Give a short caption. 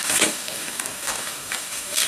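Paper pages of a spiral-bound planner being turned by hand: a series of short rustles and flaps.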